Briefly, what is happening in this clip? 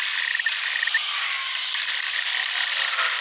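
6 hp Briggs & Stratton flathead engine being cranked over for a compression test, with a compression gauge in the spark plug hole: about four separate runs of fast mechanical clicking and rattling, each time the engine is turned over to build pressure on the gauge.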